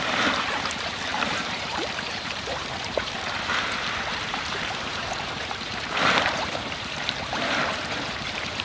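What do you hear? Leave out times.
Thousands of baby magur catfish crowding the shallow pond edge, churning the surface in a steady fizzing splash, with a louder splash now and then.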